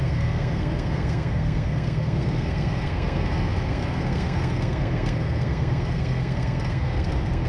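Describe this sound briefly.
A 1947 Aeronca Champ's engine and propeller drone steadily at low power through an approach and landing on a grass strip.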